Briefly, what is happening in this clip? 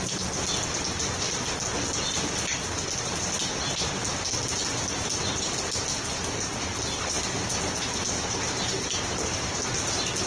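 Steady rain falling on wet pavement, a dense hiss of many small drop impacts.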